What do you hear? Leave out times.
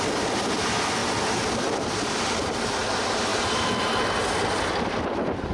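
MAZ-5551 dump truck running steadily under way, a dense, loud engine and vehicle noise.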